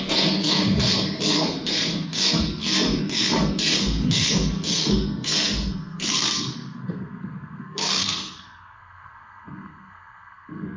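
Ratcheting combination spanner (Wera Joker, 16 mm) clicking steadily as it screws a radiator valve tail into a radiator, about three clicks a second. The clicking stops about six seconds in, followed by one louder scrape and then quiet.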